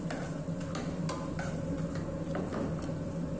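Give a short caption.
Long steel spoon stirring sliced raw papaya and sugar in a stainless steel saucepan, with several sharp clinks of metal on the pan's side, over a steady background hum.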